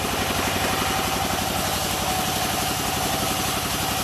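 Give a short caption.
Engine-driven sawmill running steadily, its engine and saw drive droning throughout, with a high hiss from the saw as wattle-wood planks are fed through.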